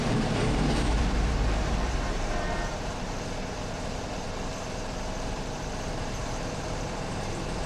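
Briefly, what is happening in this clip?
Road traffic.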